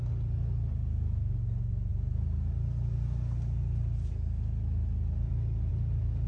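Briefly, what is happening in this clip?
Side-by-side utility vehicle's engine running steadily under way, heard from inside the cab as an even, low drone.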